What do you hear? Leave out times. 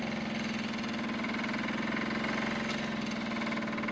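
Holder Cultitrac A12's single-cylinder, air-cooled Sachs two-stroke diesel engine running steadily as the small tractor drives along with its plough.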